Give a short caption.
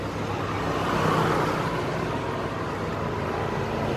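Road traffic: motor vehicles passing by.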